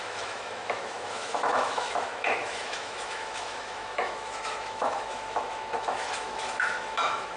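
Wooden spatula stirring thick masala and yogurt gravy in a stainless steel pan, with irregular knocks and scrapes against the pan now and then.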